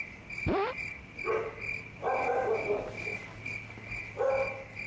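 Crickets chirping steadily, about three chirps a second, while a dog yelps once and then barks three times.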